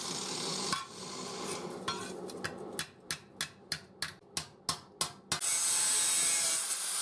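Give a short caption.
Angle grinder cutting steel plate.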